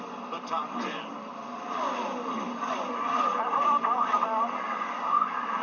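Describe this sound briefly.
Voices from a television race broadcast, heard thin and muffled through the TV's speaker, with radio-style chatter of the kind played from a team's two-way radio after a win.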